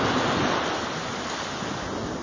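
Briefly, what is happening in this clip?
Ocean surf.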